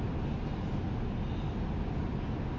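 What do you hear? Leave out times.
New York City subway train running at speed through a tunnel, heard from on board: a steady rumble of wheels on rail with faint irregular clicks.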